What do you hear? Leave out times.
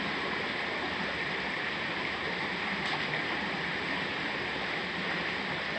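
Shallow rocky mountain stream flowing and splashing over a small cascade, a steady rush of water heard from inside a corrugated metal culvert pipe.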